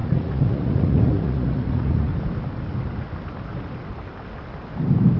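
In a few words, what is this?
thunderstorm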